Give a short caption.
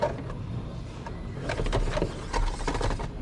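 Small electric RC rock crawlers (1/18-scale Traxxas TRX-4Ms) whirring as they drive, with scattered knocks and clatter from the trucks climbing over rock.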